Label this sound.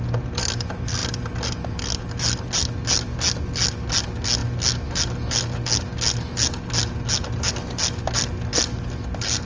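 ratchet wrench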